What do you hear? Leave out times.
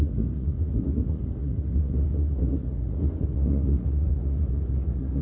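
Steady low rumble of a KTX-Sancheon train running, heard from inside the passenger cabin.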